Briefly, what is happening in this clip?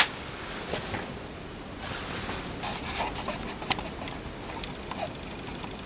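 Light handling noises: a glass jar spirit burner scraping on a wooden bench, with a few sharp clicks.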